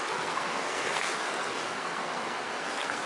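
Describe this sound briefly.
Rushing river water, a steady wash of rapids and broken current.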